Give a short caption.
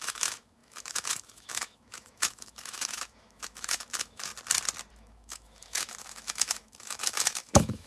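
Plastic 3x3 speedcube being turned by hand: quick runs of clicking turns.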